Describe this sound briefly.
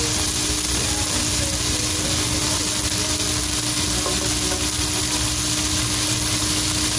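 Sliced onions, garlic and green chilies frying in hot oil in a nonstick frying pan: a steady sizzle as the onions are fried down toward golden brown.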